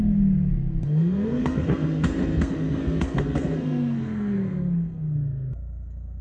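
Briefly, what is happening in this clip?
Audi TT RS's turbocharged five-cylinder, stage 2 tuned with a modified exhaust, being revved again and again, its note rising and falling with each blip. Sharp crackles and pops from the exhaust come through the revs.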